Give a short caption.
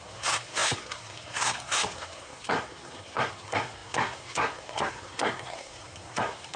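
A knife chopping through a juicy banana tree stem against a wooden log, each stroke a sharp wet crunch.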